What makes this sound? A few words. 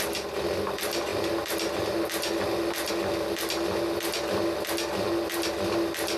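sewing machine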